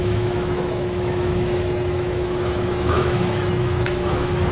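Steady background room noise: a low rumble with a constant hum.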